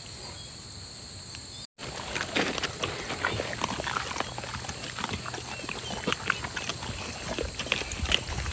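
Several mastiffs eating raw meat off the grass: faint, irregular chewing, crunching and smacking, which starts about one and a half seconds in. There is a dull thump near the end.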